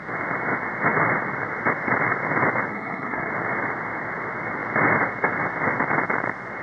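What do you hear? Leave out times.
Shortwave receiver audio in upper sideband on 4625 kHz: a steady rushing hiss of static with irregular louder static crashes from nearby thunderstorms. No clear signal stands out of the noise.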